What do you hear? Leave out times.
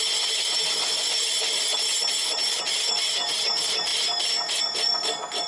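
Myford ML7 lathe machining a cast flywheel on its faceplate.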